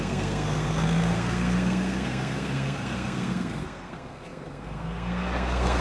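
Truck engine sound running at a steady low pitch. It falls away about two thirds of the way in, then swells again near the end.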